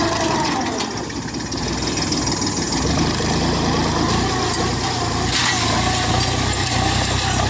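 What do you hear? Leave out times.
Iseki 35 tractor's diesel engine running under load as it pulls a disc plough through dry soil.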